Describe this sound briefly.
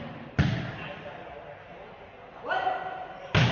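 A ball struck hard in a barefoot net game (foot volleyball).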